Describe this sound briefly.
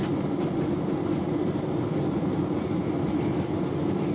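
Class 357 Electrostar electric train running steadily, heard from inside the carriage: a steady rumble with scattered clicks from the rail joints.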